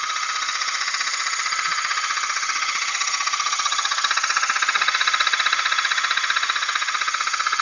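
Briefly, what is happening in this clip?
Tin pop-pop (putt-putt) toy steam boat running, its engine giving a steady, rapid pulsing buzz.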